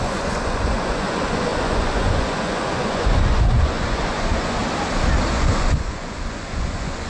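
Wind buffeting the microphone: an uneven, gusty low rumble over a steady rushing hiss, the hiss easing off about six seconds in.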